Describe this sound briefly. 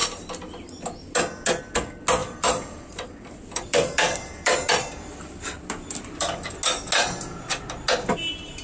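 Sharp metallic clicks and clinks of spanners on the nuts and bolts of a TVS 50 moped's engine mount as the engine is bolted to the frame.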